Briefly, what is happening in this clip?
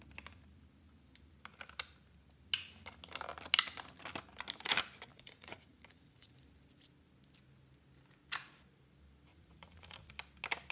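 Slime being squeezed, pressed and pulled by hand in a glass dish.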